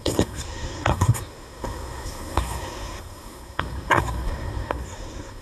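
A few scattered sharp clicks and taps, some in quick pairs, over quiet room tone.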